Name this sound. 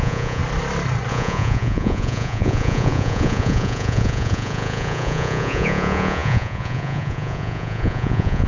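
engine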